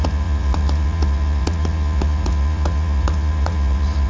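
Steady electrical mains hum, with light, irregular clicks and taps of chalk on a chalkboard about twice a second as writing goes on.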